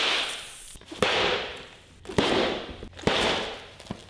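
Helite motorcycle airbag vests inflating, four times in quick succession: each a sharp pop as the gas cartridge fires, followed by a rush of gas lasting under a second.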